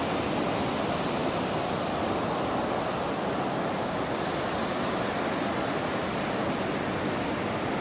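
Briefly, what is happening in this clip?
Ocean surf breaking on a beach: a continuous, even rushing noise with no pauses.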